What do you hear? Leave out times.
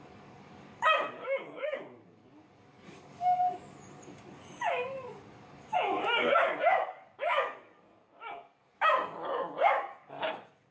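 Great Dane puppy barking repeatedly at a hand brush on the floor, in short loud barks that come in clusters of two or three with brief pauses between them.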